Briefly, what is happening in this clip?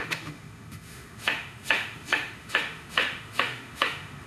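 Kitchen knife slicing a peeled tomato on a cutting board, the blade knocking the board with each cut.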